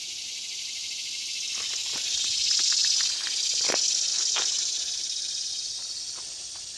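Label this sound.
cicada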